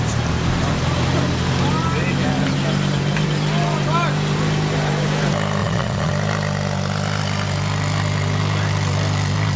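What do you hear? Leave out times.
Ferrari LaFerrari's V12 running at a steady idle.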